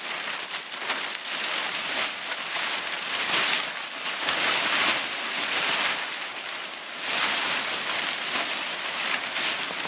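Large sheet of black polyethylene film rustling and crackling as it is dragged and spread by hand, in uneven swells of louder crinkling.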